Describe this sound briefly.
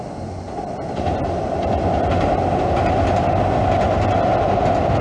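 Electric train running over a steel girder railway bridge.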